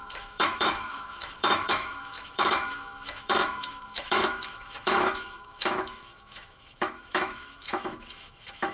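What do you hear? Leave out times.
Shop press being pumped by hand to push a 6201 ball bearing off a Yamaha QT50 final-drive pinion shaft.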